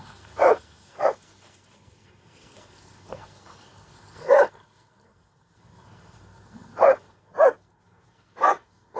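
A dog barking: seven short barks, a pair about half a second in, a single one midway, then four in quick succession near the end.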